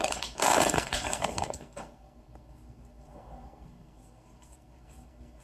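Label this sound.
foil wrapper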